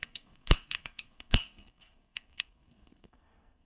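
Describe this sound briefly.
Sharp metallic clicks from working a vintage Crosman Model 130 pump pellet pistol.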